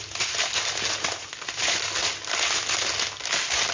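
Small plastic bags of diamond painting drills crinkling as they are rummaged through and moved about by hand, an irregular rustle that comes and goes.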